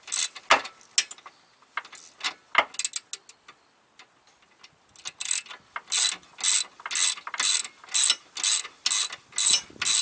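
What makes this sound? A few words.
ratchet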